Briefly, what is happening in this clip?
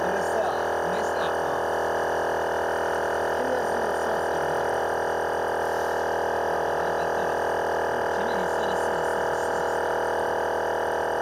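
12V twin-cylinder portable air compressor running steadily under load as it pumps up a car tyre.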